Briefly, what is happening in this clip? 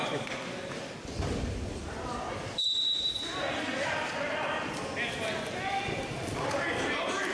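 Voices of coaches and spectators echoing in a school gym, with two short, shrill referee's whistle blasts.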